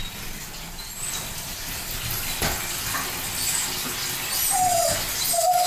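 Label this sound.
dog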